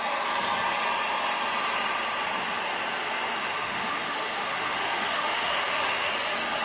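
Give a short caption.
Handheld electric heat gun running steadily: a continuous rush of blown air with a faint whine. It is blowing hot air over wet acrylic pour paint to warm it and bring out the cells.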